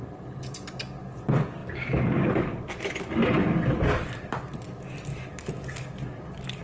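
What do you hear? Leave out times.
Kitchen handling noise.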